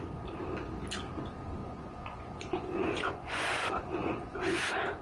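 A person slurping and chewing pancit noodles eaten with chopsticks: a few small clicks early, then two longer slurps about three and four and a half seconds in.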